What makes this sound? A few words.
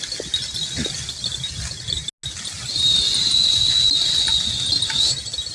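insect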